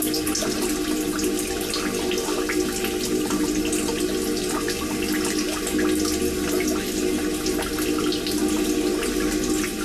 Utena, Lithuania, inside rain well
Rain/sewerage well in car parking. small microphones inside the well.
Utenos apskritis, Lietuva, 24 November 2020